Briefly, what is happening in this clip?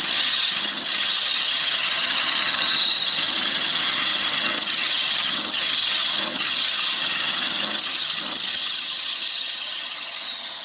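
Scania R580's 16-litre V8 diesel running steadily, heard close at its exhaust tailpipe.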